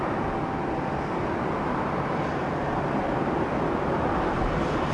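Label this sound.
jet engine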